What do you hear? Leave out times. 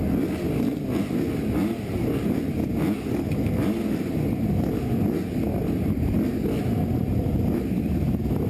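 A row of motocross bikes idling and blipping their throttles at the starting gate, the rider's own Suzuki RM-Z450 four-stroke among them. Many engine notes rise and fall over one another in a steady din.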